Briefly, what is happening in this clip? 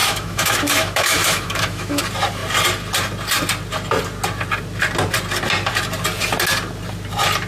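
Thin sheet-steel expansion-slot brackets clinking and scraping against the steel frame of a desktop computer case as they are worked into place by hand: a long run of irregular sharp metallic clicks and rattles.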